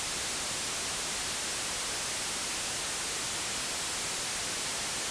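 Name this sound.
static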